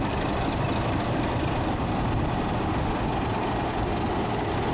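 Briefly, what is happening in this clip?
BR Class 26 diesel locomotive's Sulzer six-cylinder engine running steadily as the locomotive moves slowly past.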